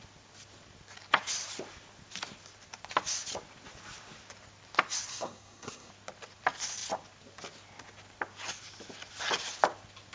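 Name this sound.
flashcards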